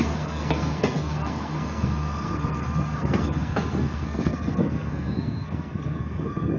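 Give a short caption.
X 72500 regional diesel railcar passing at speed, its diesel engine droning steadily and growing louder as it comes by.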